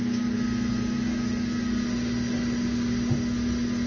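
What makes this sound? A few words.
kitchen machinery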